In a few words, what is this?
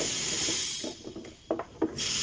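parts cleaning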